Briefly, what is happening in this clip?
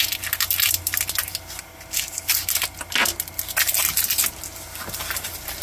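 Thin clear plastic packaging crinkling and tearing as it is worked open to free a spring bar tool and spring bars.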